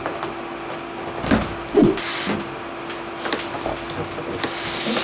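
Cardboard parcel box being put down and handled on a table: a few soft knocks, the loudest about two seconds in, then a brushing scrape near the end, over a steady low hum.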